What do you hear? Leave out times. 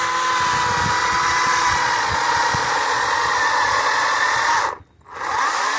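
Cordless electric chainsaw (Kobalt) cutting into an oak log, its motor whining steadily with brief dips in pitch as the chain loads up in the wood.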